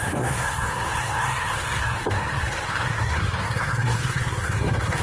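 ATV (four-wheeler) engine running steadily at low speed while riding, with a few brief knocks.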